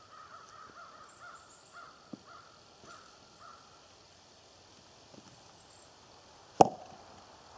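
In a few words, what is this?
stone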